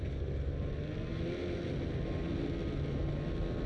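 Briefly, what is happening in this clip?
Snowmobile engine running while riding along a trail, its pitch rising and falling with the throttle.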